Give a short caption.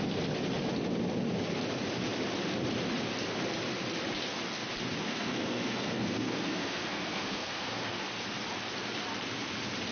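Steady rain with thunder.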